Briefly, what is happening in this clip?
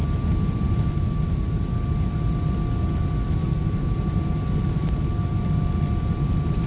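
Cabin noise of a Boeing 777-200 climbing after takeoff, heard from a window seat.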